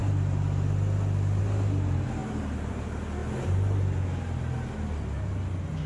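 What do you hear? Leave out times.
Engine of a large 22,500 lb Yale riggers forklift running loud and low, revving up and down repeatedly.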